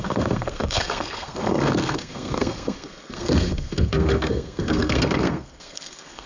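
Knocks, bumps and rubbing on a plastic sit-on-top kayak and its gear as the angler shifts about and handles it, several sharp knocks among them, dying down about five and a half seconds in.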